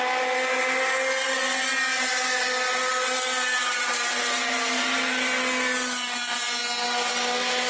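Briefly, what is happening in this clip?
Several racing pocket bikes lapping a track, their small high-revving engines buzzing. Each engine's pitch rises and falls as it revs up on the straights and eases off for the bends, and the engines overlap.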